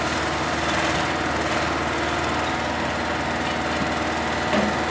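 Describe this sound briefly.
Heavy truck's diesel engine running steadily to power a truck-mounted loader crane's hydraulics as it lifts and sets interlocking concrete blocks.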